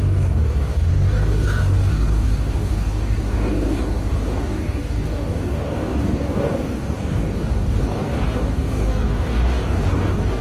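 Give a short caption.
Gen 1 small-block Chevrolet V8 of a 1989 Corvette running at low speed as the car pulls out and drives off.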